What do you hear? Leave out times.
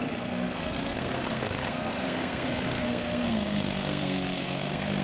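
Sachs KM3 110 cc Wankel rotary engine on a Wolf lawnmower running while cutting grass, its pitch dipping and rising again several times.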